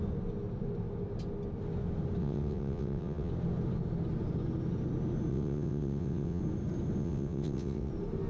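Heavy truck's engine droning steadily at highway speed, heard from inside the cab along with road noise, with a few faint clicks.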